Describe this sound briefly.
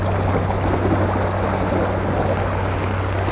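Steady low hum with a fainter overtone, under a wash of water and wind noise, at a waterside.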